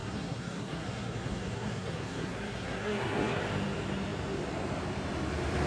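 A motor vehicle's engine running with a steady rumble, swelling about three seconds in and louder near the end.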